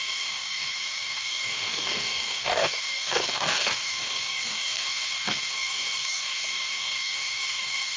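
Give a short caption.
Husk sheaths being torn and stripped by hand from a fresh bamboo shoot.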